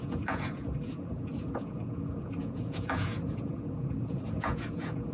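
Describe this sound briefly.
Kitchen knife slicing sushi rolls.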